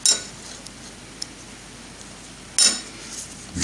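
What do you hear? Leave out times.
Metal clinking and tapping, irregularly spaced: broken cast-aluminium cylinder head plate pieces and steel vernier calipers knocking against a steel bench top as the pieces are pushed together and measured.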